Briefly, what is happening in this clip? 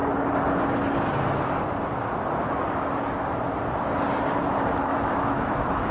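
Road traffic of heavy lorries and cars driving past.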